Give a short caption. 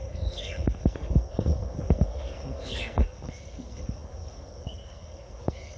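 Insects chirping steadily in a high, evenly pulsing chorus, with a few faint bird calls.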